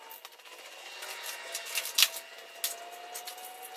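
Irregular light metal clicks and taps of bolts and hand tools against a steel engine-stand mounting plate as it is fastened to the back of the engine block, the sharpest about halfway through, over a faint thin steady tone.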